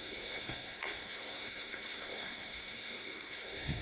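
Steady high-pitched chirring of field insects, with a single sharp click about a second in and a faint low thud near the end.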